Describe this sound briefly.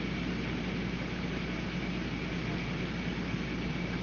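Rollback tow truck's engine idling steadily.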